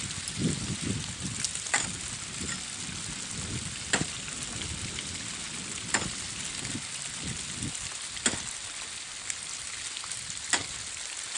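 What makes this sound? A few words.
hammer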